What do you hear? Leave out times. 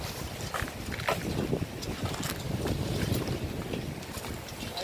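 Wind rumbling on the microphone over background chatter of people working, with scattered light knocks and clicks.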